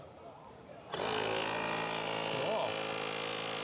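A click, then about a second in the electric air compressor of a Slime flat tire repair kit switches on and runs steadily with a high whine, set to air only rather than pumping sealant.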